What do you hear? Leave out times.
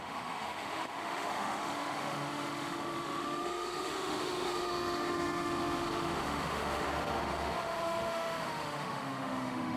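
Engine and ducted thrust propeller of a small recreational hovercraft running under power, growing steadily louder as it comes closer.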